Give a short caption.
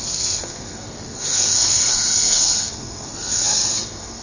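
Small electric motor and gears of a radio-controlled dump truck whirring in many short stop-start bursts.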